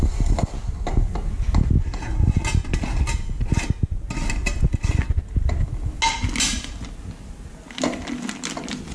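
Clinks and knocks from a glass storage jar and its lid being handled, with the crinkle of a plastic bag of brown sugar inside it and a few bumps.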